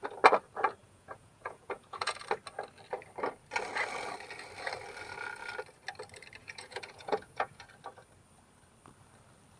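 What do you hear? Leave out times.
A clear plastic container being handled: a run of irregular clicks and taps of hard plastic.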